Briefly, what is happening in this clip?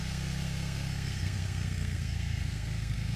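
KTM 790 Duke's LC8c parallel-twin engine with its stock exhaust, recorded onboard, running steadily at low revs as the bike rolls slowly.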